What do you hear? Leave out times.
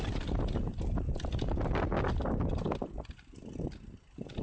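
Mountain bike riding noise on a dirt trail descent: a loud rush of air and tyre noise with the bike clattering over the ground.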